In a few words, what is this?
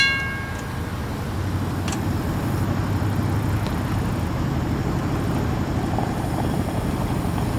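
diesel locomotive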